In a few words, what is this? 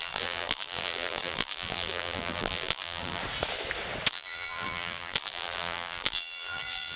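pistol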